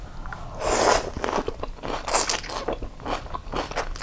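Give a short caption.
Close-up eating sounds: a person slurping pho rice noodles and chewing, with many wet clicks and smacks.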